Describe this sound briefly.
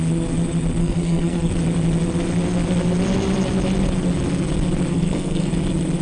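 Quadcopter's electric motors and propellers running in flight, a steady buzzing hum that shifts a little in pitch with the throttle.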